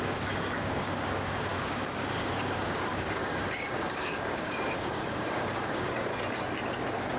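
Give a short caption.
Big diesel engines of a Cat 5130B mining excavator and a Cat 777 haul truck running, with clanking and rattling as the excavator swings and empties its bucket of dirt and rock into the truck's bed.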